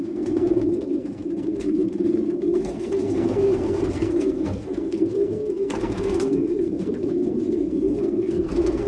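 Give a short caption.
Many domestic racing pigeons cooing together in an overlapping, unbroken chorus, the courtship cooing of a loft in the pairing season.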